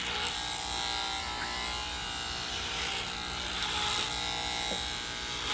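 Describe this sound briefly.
Remington electric hair clippers buzzing steadily as they cut hair at the back of the neck.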